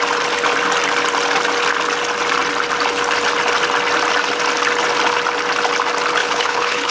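Water running steadily through a Gold Hog multi-sluice, pouring from the header box and rippling over the riffles as black-sand concentrate is processed. A steady hum sits underneath.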